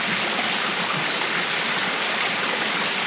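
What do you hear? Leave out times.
Water spouts pouring into a garden fish pond: a steady, unbroken splashing.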